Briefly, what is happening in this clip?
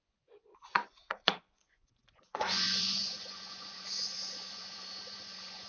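Table saw running steadily while an oak board is fed sideways over the low blade.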